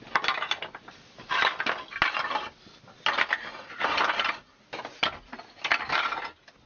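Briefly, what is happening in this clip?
Stone being worked by hand.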